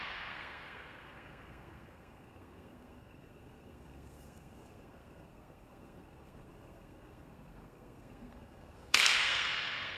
In a square room of Ujazdow Castle, Warszawa, with walls, floor & Ceiling made of smooth stone, & (important detail) the top of the walls a little rounded to join the ceiling, here are a few basic exercices of « barehand acoustics ». With fingers snapping, hands clapings & steps taping one can reveal the reverberation & the floating echoe from the center point of the room. With the voice speaking & then singing, one can find its resonnance frequency (around 320Hz here), & almost measure its size by the ear...
Warsaw, Poland, 6 August 2000, ~16:00